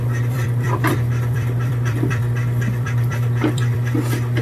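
A steady low hum with a few faint clicks and light knocks from people eating by hand at a table.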